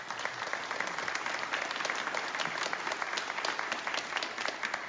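Audience applauding loudly, with many hands clapping densely and steadily.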